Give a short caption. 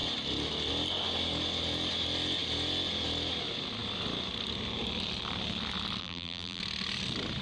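ATV engines running and revving as the quads ride through snow, the engine pitch rising and falling with the throttle.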